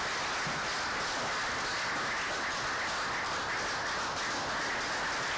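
Loud, dense applause: many people clapping.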